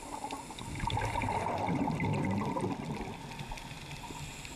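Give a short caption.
Scuba diver breathing through a regulator, heard underwater.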